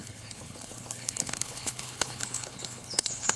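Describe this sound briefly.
Wood fire crackling inside a stacked-stone oven, with many sharp, irregular pops.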